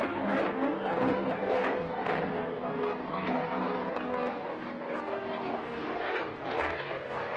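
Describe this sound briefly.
Grumman F7F Tigercat's twin Pratt & Whitney R-2800 radial engines droning with propeller noise as the fighter flies a display pass.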